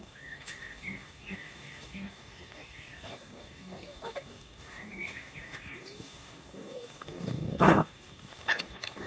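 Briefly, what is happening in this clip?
Cavalier King Charles Spaniel puppies making small squeaks and whimpers.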